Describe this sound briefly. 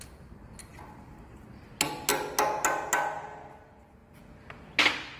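Small steel hammer tapping on the steel parts of a line-boring setup.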